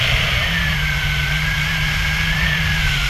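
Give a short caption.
Wind rushing over the camera microphone in paraglider flight, a steady low rumble, with a thin whistling tone that wavers slowly up and down through most of it.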